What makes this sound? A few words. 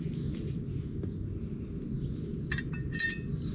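metal clinks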